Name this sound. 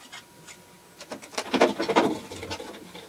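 screen printing press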